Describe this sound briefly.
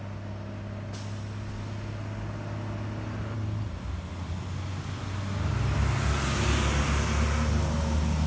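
Heavy diesel trucks driving past on a wet road: a deep engine drone with tyre hiss, in a string of short clips that cut from one to the next.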